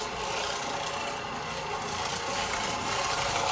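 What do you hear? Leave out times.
Oreck orbiter floor machine running with a cotton bonnet pad, scrubbing and buffing a hardwood floor: a steady motor hum under a rubbing swish that swells and eases as the machine is swept back and forth.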